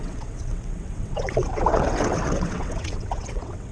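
Handling sounds of someone moving about in a kayak on the water: a couple of seconds of rustling and light knocks that start about a second in and die away before the end, over a faint low rumble.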